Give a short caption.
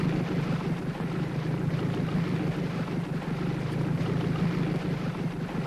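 Car engine and road noise heard from inside the car: a steady low drone that starts abruptly a moment in.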